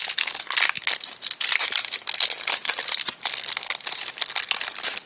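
Foil Yu-Gi-Oh booster pack wrapper being torn open and crinkled by hand: a dense, irregular crackling that stops near the end.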